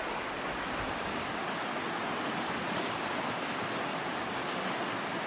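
Shallow stream flowing over rocks, a steady, even rush of water.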